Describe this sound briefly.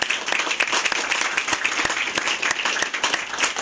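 Audience applauding loudly: many hands clapping in a dense, steady patter.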